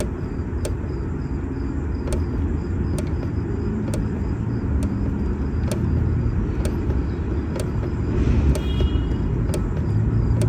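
Steady low rumble with a small click about once a second as the Down button on an economizer controller's keypad is pressed repeatedly to scroll through menu settings.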